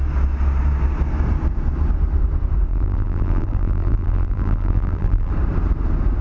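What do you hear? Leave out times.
Steady road and engine noise of a car driving at highway speed, heard from inside the cabin: a continuous deep rumble.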